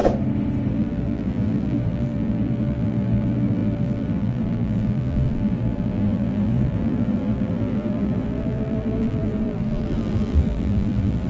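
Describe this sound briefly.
Kobelco SK250-8 excavator's diesel engine running steadily under digging load, heard from the cab, with faint whines that rise and fall as the hydraulics work the boom and bucket.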